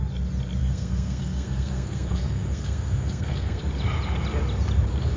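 Outdoor ambience: a steady low rumble with faint, short chirps scattered over it.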